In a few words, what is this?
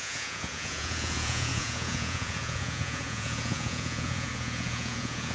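engine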